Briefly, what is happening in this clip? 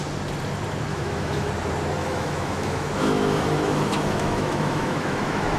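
Cup-noodle vending machine's hot-water dispenser running, a steady mechanical hum as hot water fills the cup.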